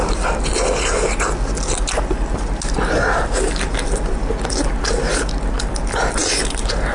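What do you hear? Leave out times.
Close-miked biting and chewing of a Chinese blood sausage in chili sauce: many short bites and chews at an irregular pace.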